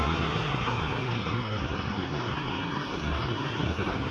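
A large coach bus engine running at low speed as the bus makes a slow U-turn, under steady road traffic noise.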